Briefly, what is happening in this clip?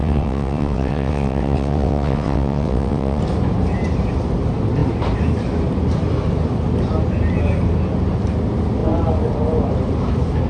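Steady low hum of background room noise.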